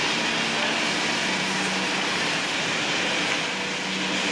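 A multi-head CNC wood mortising machine running in automatic mode: steady mechanical noise with a low hum that comes in twice.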